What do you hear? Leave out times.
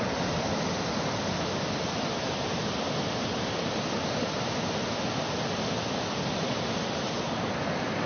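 Steady rush of river water spilling over a low weir, its tone shifting abruptly a few times.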